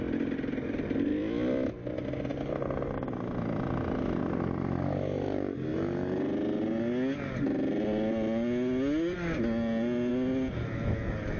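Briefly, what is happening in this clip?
Yamaha YZ85 two-stroke dirt bike engine under way, its pitch rising and falling with the throttle and gear changes.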